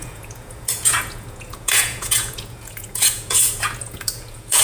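A spoon stirring wet marinated meat pieces in a stainless steel bowl: irregular scrapes and clinks against the bowl with squelching of the meat, the loudest knock near the end.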